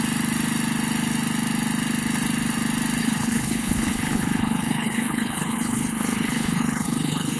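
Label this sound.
lawn mower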